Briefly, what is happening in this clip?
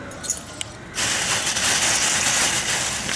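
Thin plastic carry bags rustling and crinkling as hands open and handle them right at the microphone.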